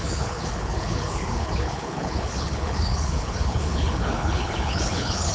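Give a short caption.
Outdoor ambience of insects buzzing in a high band that swells in spells, with a few short falling chirps and a couple of sharp clicks.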